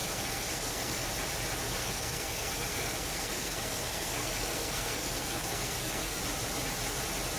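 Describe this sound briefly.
Fendt tractor engine and PTO-driven Akron grain-bag extractor running steadily, its auger unloading grain into a semi trailer, heard from inside the tractor cab as an even mechanical hum and hiss.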